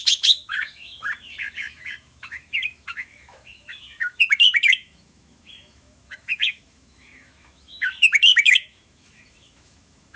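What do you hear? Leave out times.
Caged red-whiskered bulbul singing.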